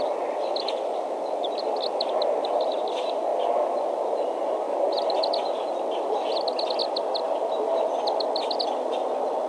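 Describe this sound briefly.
Many short, high bird chirps scattered throughout, over a steady even outdoor background noise.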